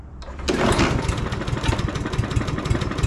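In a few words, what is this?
lawn mower engine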